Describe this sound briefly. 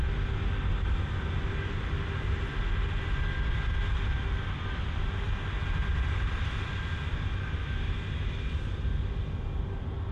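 Claas Lexion 8900 combine harvester running steadily under load while harvesting canola: a deep engine rumble with steady whining tones of the machinery above it.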